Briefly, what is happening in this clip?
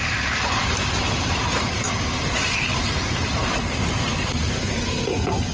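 Hot oil sizzling as a skin-on chicken thigh shallow-fries in a pan.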